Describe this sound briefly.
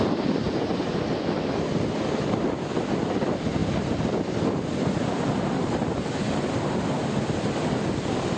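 Rough storm surf breaking and washing up a sandy beach in a steady, loud rush, with strong wind buffeting the microphone.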